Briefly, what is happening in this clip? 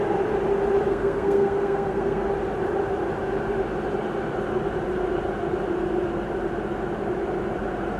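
Singapore MRT Circle Line train running through a tunnel between stations, heard inside the carriage.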